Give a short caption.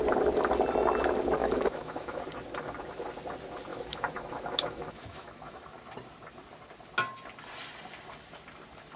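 A large stainless steel pot boiling hard over a wood fire, with loud steady bubbling.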